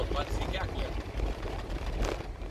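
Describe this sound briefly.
Steady low rumble of the truck's engine and its tyres running over cobblestone paving, heard inside the cab.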